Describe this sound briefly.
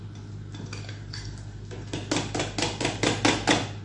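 A wire balloon whisk beats wet batter by hand in a glass bowl.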